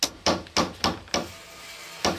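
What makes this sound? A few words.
hammer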